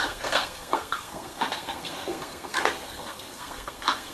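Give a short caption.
Small dog eating from a plastic bowl: irregular crunching clicks of chewing and food knocking against the bowl.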